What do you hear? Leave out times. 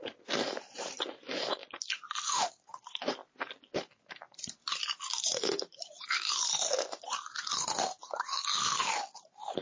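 Crispy yam chips being bitten and chewed up close: repeated sharp crackling crunches in clusters with short pauses between.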